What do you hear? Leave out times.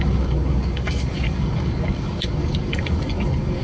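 Steady low hum of a car, heard inside the cabin.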